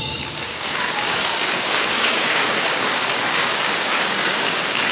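Audience applause in a concert hall, even and steady, rising in just after the last chord of the wind orchestra dies away in the first moment.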